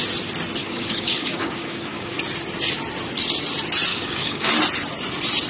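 Concrete mixer-pump machine running with a steady, loud mechanical hum. Over it come repeated gritty scrapes and rattles of shovelled gravel and aggregate, several every second or two.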